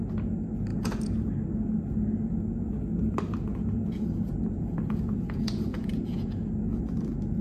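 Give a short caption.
A paper quick start guide being handled, with scattered light crinkles and taps over a steady low hum.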